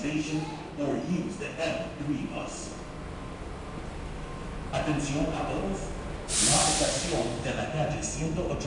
MTA Platform Announcement in Spanish
NYC subway platform, MTA announcement in Spanish (IRT line, downtown, likely Chambers Street Station).
*Rights to use the announcement portion of this audio may need to be obtained from the MTA and clearance from the individual making the announcement.